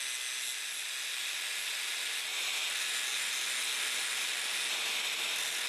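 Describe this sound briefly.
Angle grinder running steadily, its disc grinding the edge of a metal bar sawn from a machine vise. Under the motor's steady whine.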